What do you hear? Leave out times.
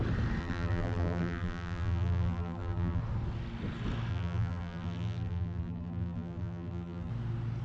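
Lawn mower engine running steadily at a distance, a constant low hum.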